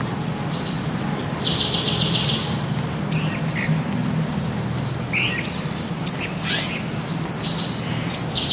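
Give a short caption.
Songbirds singing.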